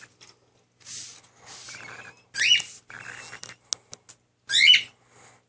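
Baby cockatiel chick calling: short raspy, breathy calls with two louder rising chirps, about two and a half seconds in and about four and a half seconds in. A few sharp clicks come between the chirps.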